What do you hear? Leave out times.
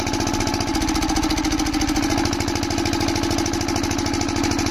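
Single-cylinder stationary diesel engine driving an irrigation water pump, running steadily with a fast, even firing beat. It has just been started after its jammed fuel-injector nozzle was freed and the injector refitted.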